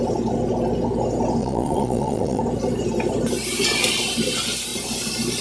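Food frying on the stove: a steady low crackle of sizzling butter and vegetables, joined from about three and a half seconds in by a brighter hiss as the peppers, onions and mushrooms are stirred in the hot cast-iron skillet.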